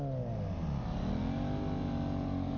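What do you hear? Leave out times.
Aprilia Tuono 660's parallel-twin engine under hard acceleration.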